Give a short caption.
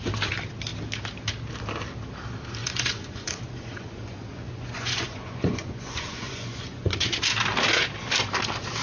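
Paper being handled and folded: intermittent rustling and crinkling as an envelope edge is folded over and pressed flat.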